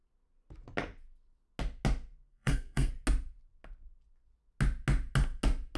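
Hammer tapping a pin punch to drive a pin out of an Air Arms CD air rifle trigger block resting on a drilled wooden block. About a dozen sharp taps in two runs of roughly three a second, with a pause in the middle.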